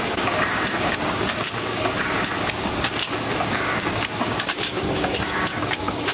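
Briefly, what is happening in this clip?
Tinplate can production line machinery running, with a dense rapid clatter of metal cans knocking along conveyors and through the forming machines.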